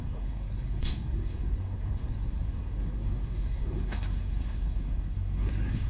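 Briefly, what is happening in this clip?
Sharp snaps from dry bamboo kindling as a fire is lit in a clay stove.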